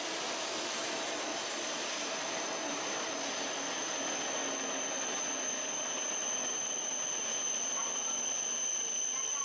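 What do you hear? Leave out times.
E5 series Shinkansen train pulling slowly into the platform: a steady rush of the passing cars.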